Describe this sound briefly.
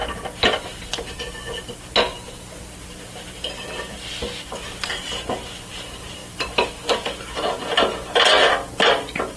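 Metal clicks and scrapes from a Pintonka rivet tool as its T-handle screw is turned to crimp a rivet in a pressed-steel toy truck body.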